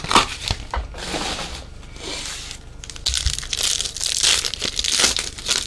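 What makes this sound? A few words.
card pack wrapper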